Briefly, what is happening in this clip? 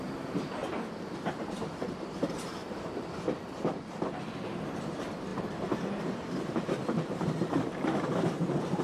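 Excursion train heard from aboard a passenger car as it rolls out: wheels clicking over rail joints over a steady rumble, gradually getting louder, with a couple of sharp metallic clanks.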